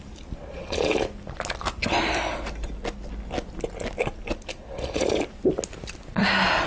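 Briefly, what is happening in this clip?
Close-miked eating.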